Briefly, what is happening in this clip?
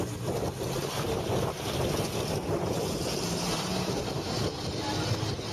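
WWII-era US Army six-wheeled trucks driving slowly past close by, their engines running steadily, with wind rumbling on the microphone.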